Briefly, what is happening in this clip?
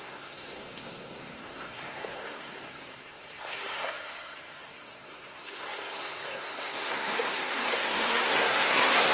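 Small sea waves washing onto a beach.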